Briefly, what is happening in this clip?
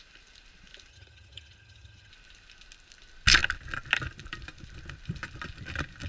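Underwater sound through an action camera's waterproof housing: a steady hiss with scattered small clicks.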